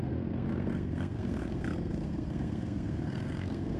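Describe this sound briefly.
Dirt bike engine running under throttle while riding a rough dirt trail, with rattles and knocks from the bumpy ground.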